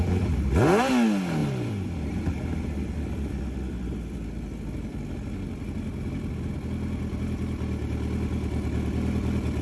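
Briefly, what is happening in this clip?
Kawasaki ZX-14R inline-four engine running under way.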